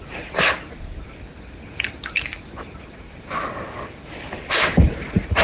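A Shih Tzu sniffing with her nose in a crocheted snood: a few short, sharp puffs of breath like sneezes, the strongest near the end, with a few faint clicks about one and a half seconds in.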